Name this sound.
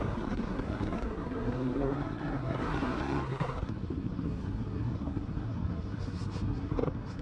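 motorcycle engine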